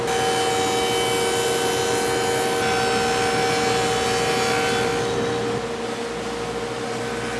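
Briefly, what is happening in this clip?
Power tools cutting walnut, a router in a router table and a table saw: a steady high motor whine under the noise of the cut.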